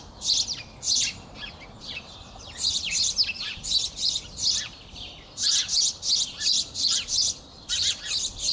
Mont-Saint-Guibert, Belgique - Noisy sparrows
On the morning, noisy sparrows are playing on a tree, a train is passing and very far, the sound of the bells ringing angelus.